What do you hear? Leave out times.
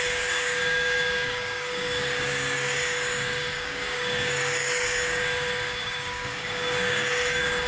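Cordless stick vacuum running steadily, a high motor whine over rushing airflow, as its floor head passes back and forth over pool-table felt sucking up a pile of fine granular mess.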